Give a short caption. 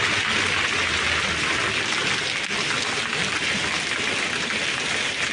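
Rain falling steadily on a wet paved street.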